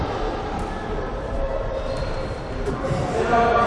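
Indistinct voices echoing in a large sports hall, with a couple of short thuds of a ball being played about a second in and again near three seconds.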